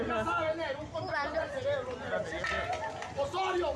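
Several people's voices talking and calling out over one another, indistinct chatter.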